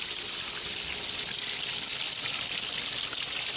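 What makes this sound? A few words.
waterfall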